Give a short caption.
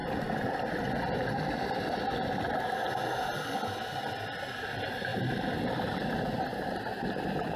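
Scuba regulator breathing heard underwater through a camera housing.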